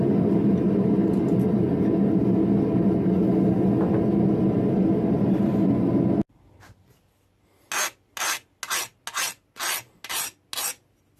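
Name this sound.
file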